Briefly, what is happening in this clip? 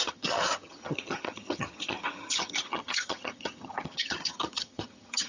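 Close-miked eating of thick noodles in spicy sauce.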